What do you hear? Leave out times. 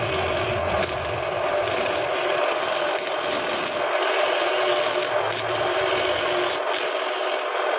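A turning chisel made from an old sickle blade cutting a spinning wooden blank on a belt-driven wood lathe: a steady, loud, rough scraping.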